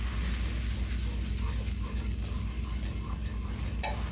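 Butter and flour sizzling in a nonstick skillet as a silicone-coated whisk stirs them into a roux for white gravy, a steady hiss with a brief click about four seconds in.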